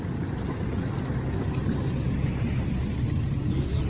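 Steady low rumble of a pickup truck's engine as it drives through knee-deep floodwater, mixed with the water sloshing around it and around people wading.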